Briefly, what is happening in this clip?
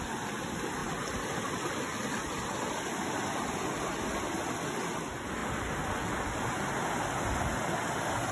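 Shallow rocky creek running over stones and small rapids: a steady rush of water.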